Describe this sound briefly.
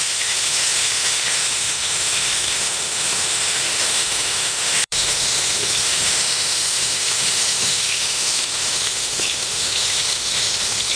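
Wontons deep-frying in a wok of hot oil, the oil sizzling loudly and steadily.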